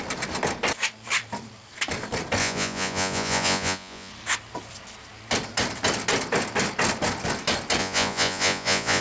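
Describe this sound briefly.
Molding sand being rammed into a foundry flask by hand, a rammer pounding the sand.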